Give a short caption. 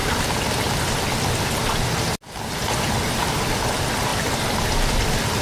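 Steady rain-like hiss, a short sound clip looped over and over.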